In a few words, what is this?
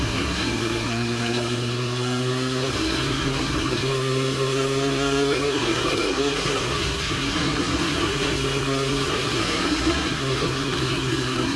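motorcycle engine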